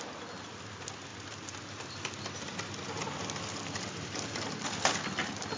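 Wheels of a homemade, motorless go-kart rolling over asphalt: a steady rolling hiss with scattered small ticks and crackles, slowly growing louder.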